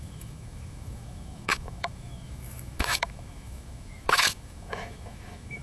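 A cat knocking, pawing and rubbing against a 360 camera set low on gravel: a few sharp knocks and short scrapes close to the microphone, the loudest a little past four seconds in.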